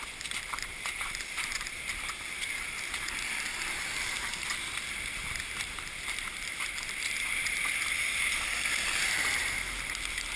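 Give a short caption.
Footsteps crunching and swishing through fresh snow, steady and unbroken, with a light hiss of wind on the microphone.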